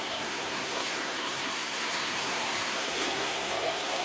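Steady rain falling on a wet concrete yard, an even hiss that doesn't let up.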